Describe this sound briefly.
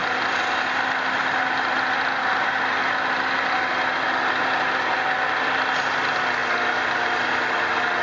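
Wood lathe running steadily, spinning a long wooden sofa leg that is being worked with a turning tool, with a constant whirring hum.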